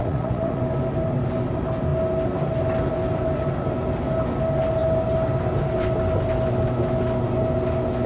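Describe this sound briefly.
2013 KONE escalator running under a rider.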